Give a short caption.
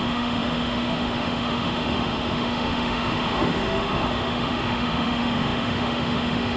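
V100-type diesel locomotive's engine running steadily at low revs while hauling a freight train slowly, with one steady droning tone.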